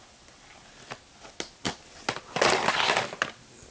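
Handling noise: a few light clicks, then about a second of loud crinkling, crackling rustle as the camera phone and plastic DVD cases are handled.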